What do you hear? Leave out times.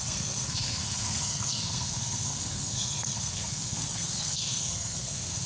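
Outdoor forest ambience: a steady high hiss over a low rumble, with a few brief high chirps and sharp clicks.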